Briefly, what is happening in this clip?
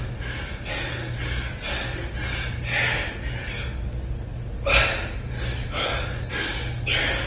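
A man breathing hard under exercise exertion.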